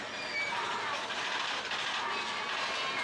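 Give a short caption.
Big Thunder Mountain mine-train roller coaster running on its track: a steady rattle and clatter of the cars and wheels, with short high squeaks scattered through it.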